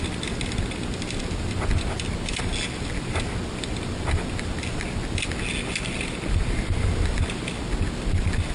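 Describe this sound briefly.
Scattered light metallic clicks and clinks of a via ferrata lanyard's carabiners riding along the steel safety cable, with a few low thumps from climbing movement.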